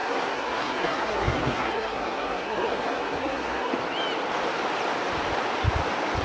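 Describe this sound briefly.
Steady rushing of flowing river water, with occasional low wind buffets on the microphone.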